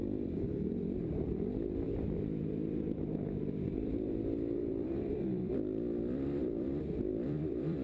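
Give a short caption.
Motocross dirt bike engine revving hard and easing off again and again as it is ridden around a dirt track, its pitch rising and falling. Heard from a helmet-mounted camera.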